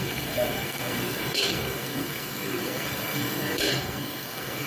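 Two sharp clinks of a spoon against cookware, about one and a half seconds in and again near four seconds, over a steady faint sizzle from a pot of vegetables cooking on the stove.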